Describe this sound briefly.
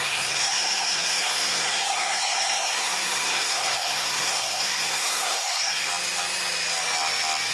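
A small motor running steadily, its pitch wavering a little.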